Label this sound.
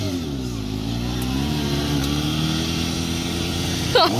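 motorcycle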